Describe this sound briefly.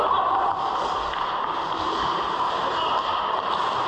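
Ice hockey game close to the goal.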